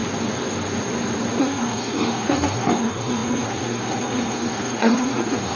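A few light knocks and scrapes of a metal mesh strainer and wooden spatula against a pan as boiled vegetables are scooped out of the water, over a steady high-pitched hiss.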